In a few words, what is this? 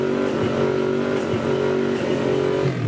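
motorcycle engine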